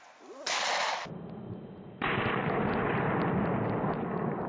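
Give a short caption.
Two shotgun shots from an over-and-under shotgun fired at a flying clay target.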